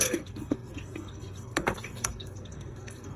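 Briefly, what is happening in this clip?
Kitchenware being handled: a glass blender jar and its lid knocked and set down, and a ladle stirring soaked dried chiles so the liquid drips and sloshes.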